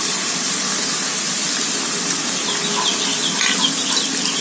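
Ground green chillies frying in hot oil with sautéed shallots and garlic in a frying pan: a steady sizzling hiss. There is a light tap about three and a half seconds in.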